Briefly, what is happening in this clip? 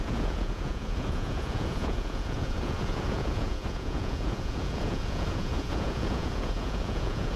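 Steady wind rush on the microphone of an Aprilia RSV4 sportbike riding at freeway speed, with its V4 engine running underneath.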